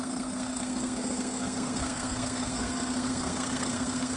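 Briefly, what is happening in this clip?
2010 Detroit Diesel DD15 12.8-litre inline-six diesel engine idling steadily, heard close up in the engine bay.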